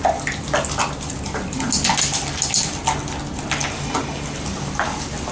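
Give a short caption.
A dog eating from a stainless steel bowl on the floor: irregular wet chewing and lapping, with scattered short clicks of food and teeth against the metal bowl.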